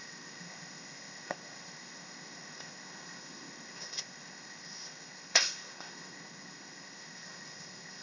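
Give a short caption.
Rifle shots.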